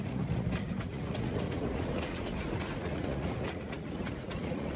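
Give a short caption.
Diesel passenger train passing close by.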